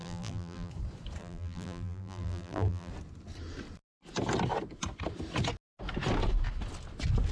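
Clicks, knocks and thuds in three short clips cut together; the loudest thud comes about six seconds in.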